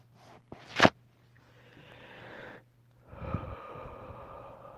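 A sharp click close to the microphone about half a second in, then two long, soft breaths into the microphone, the first swelling, over a faint steady low hum.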